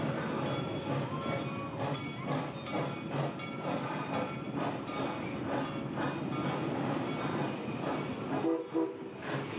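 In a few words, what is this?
train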